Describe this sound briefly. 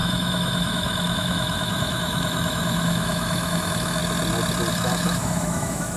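Simulated tugboat engine sound from an RC model tug's home-made Arduino sound module, played through its small amplified speaker and running steadily.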